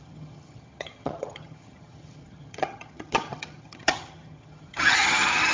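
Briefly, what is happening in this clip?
Electric food processor grinding a thick haleem paste of lentils and grain. A few light knocks and scrapes come first as the mix is tipped into the bowl.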